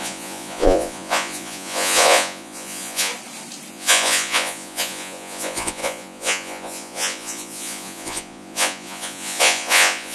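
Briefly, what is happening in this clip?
Irregular clicks, taps and scrapes as hands handle LED backlight strips on a TV's sheet-metal back panel, with a few sharper metallic knocks.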